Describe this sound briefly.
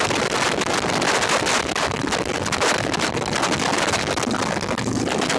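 Motorcycle cruising at highway speed: a steady engine hum under loud, constant wind and road rush on the rider's microphone.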